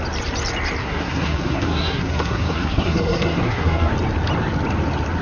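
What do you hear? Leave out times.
Many birds calling, short calls overlapping throughout, over a steady low rumble.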